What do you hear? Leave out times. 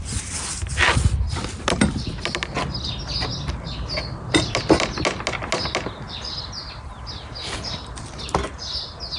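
Scattered clicks and knocks of hands, knife and long metal skewers handling food on a wooden table as raw potatoes and lamb ribs are pushed onto the skewers. Birds chirp in the background.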